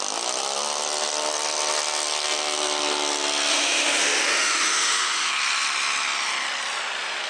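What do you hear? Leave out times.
Laser 70 four-stroke glow engine of a radio-controlled scale FW 190 model in flight.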